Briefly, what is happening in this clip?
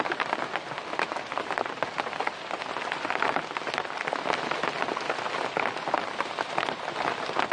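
Light rain falling in mountain forest, with a dense patter of close drops ticking on leaves.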